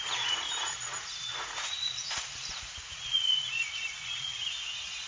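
Outdoor nature ambience: a steady background hiss with faint, high bird chirps and short whistles scattered through it.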